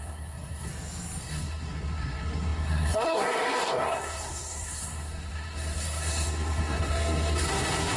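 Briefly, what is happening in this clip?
Diesel freight locomotive led by an EMD SD50 sounding its multi-chime air horn in several blasts, mostly long with short ones between, as it approaches a diamond crossing.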